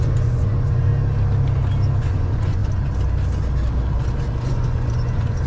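Heavy truck's diesel engine running steadily at low revs, heard from inside the cab as the prime mover moves slowly. A single brief click near the end.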